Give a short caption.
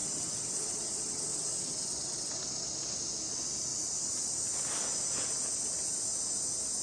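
Steady, high-pitched chorus of insects chirring without a break.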